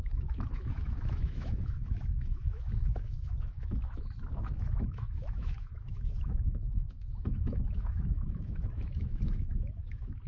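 Wind buffeting the microphone with a steady low rumble, while water laps and splashes irregularly against the hull of a canoe moving over choppy river water.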